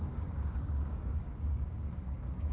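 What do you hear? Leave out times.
Steady low rumble of road and engine noise heard from inside a moving taxi.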